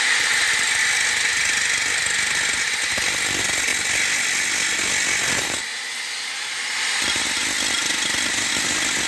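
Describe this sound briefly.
Abrasive cut-off disc driven by a small 2,800 RPM corded drill, grinding through an iron rod.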